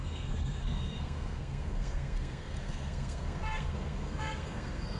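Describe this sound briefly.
Steady low road and engine rumble inside a moving car's cabin in city traffic.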